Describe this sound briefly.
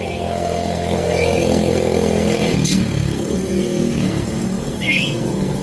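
Caged lovebirds chirping.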